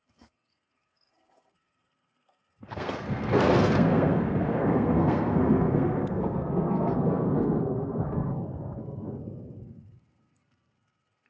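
A loud thunder-like rumble that starts suddenly about two and a half seconds in, holds for several seconds and fades away near the end.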